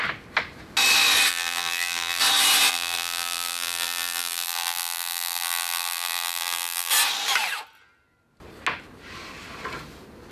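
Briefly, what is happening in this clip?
Woodworking on oak lumber: a few sharp knocks of wood on wood.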